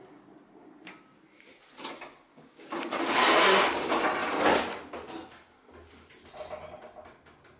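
Schindler traction elevator's car doors sliding shut: a loud rushing rattle lasting about two seconds, starting about two and a half seconds in. After it a steady low hum sets in as the car starts to move.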